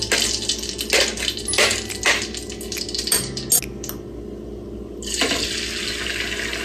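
A fork clicking against a plastic bowl of beaten eggs several times, then a sharp clack as the fork is set down. After a short gap, a steady hiss begins as the eggs go into a hot buttered frying pan.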